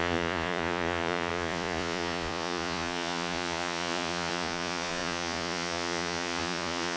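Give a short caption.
Shallow mountain stream rushing over rocks: a steady, even rush of water that starts and stops abruptly.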